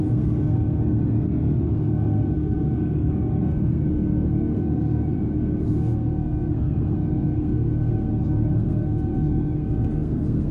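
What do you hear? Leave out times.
Steady cabin drone of an Airbus A330-900neo climbing after takeoff: the Rolls-Royce Trent 7000 engines and the rush of air along the fuselage, with a steady hum running through it.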